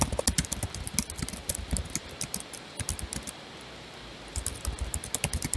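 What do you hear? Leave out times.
Typing on a computer keyboard.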